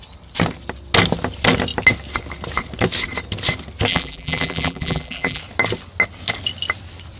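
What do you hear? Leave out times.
Stone pestle pounding spices in a stone mortar.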